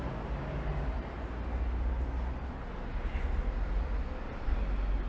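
Steady outdoor background noise: a low rumble and hiss with no distinct events.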